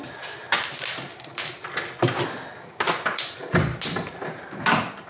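Irregular clicks, taps and rubbing as bare hands turn and grip a large ice ball frozen in a water balloon, fingers and nails knocking on and scraping the ice and the latex skin, a few sharp clicks a second, unevenly spaced.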